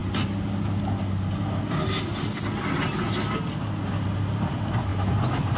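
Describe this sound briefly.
Komatsu PC210LC crawler excavator working: its diesel engine runs steadily under load.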